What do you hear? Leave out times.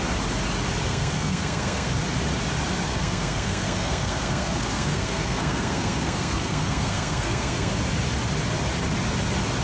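Steady machinery noise of a Marel/Stork Nuova poultry evisceration line running at full speed, its overhead shackle conveyor and eviscerating carousel in motion.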